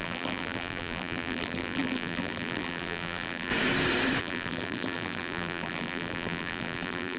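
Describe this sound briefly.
Steam-hauled passenger train rolling past behind class 01 steam locomotive 01 202, its coaches running by on the rails.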